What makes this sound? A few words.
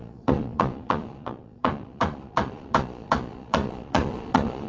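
hammer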